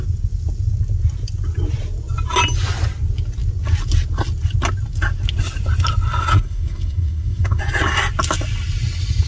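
Kitchen scissors cutting through a crisp, stone-baked flatbread pizza: crunchy snips and scattered clicks, with louder bursts about two and a half seconds in and again near the end, over a steady low rumble.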